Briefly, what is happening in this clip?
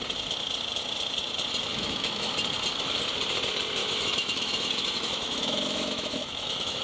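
Enduro dirt bike engines running through a road ride, with a steady high hiss throughout.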